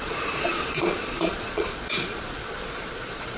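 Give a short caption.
A metal spoon clinking against a ceramic plate while eating, about seven light clinks.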